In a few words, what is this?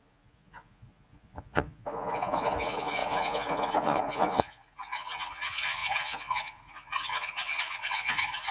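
whisk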